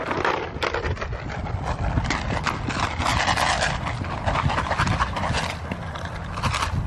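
Hoofbeats of an Arabian Warmblood mare trotting on soft dirt and grass: an uneven run of dull thuds.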